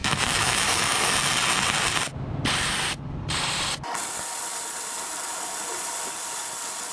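Wire-feed welder arc crackling as a bead is run along a mitred joint in 5-inch square steel tube. The arc breaks off twice for a moment about two and a half seconds in, then runs steadily and stops just before the end.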